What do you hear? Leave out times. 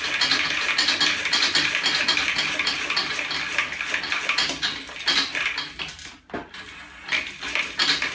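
Homemade aluminium lever-and-magnet drive on a bicycle's rear wheel running, its metal arms, joints and chain clattering rapidly.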